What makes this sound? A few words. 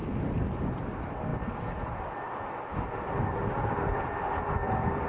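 jet engine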